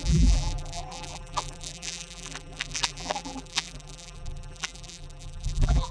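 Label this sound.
chicken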